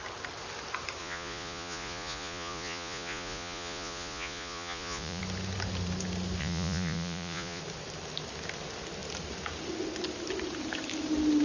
Soundscapes > Nature
Recording in light rain, accompanied by a mosquito that found my microphone to be interesting. Tascam DR-60 Rode NTR3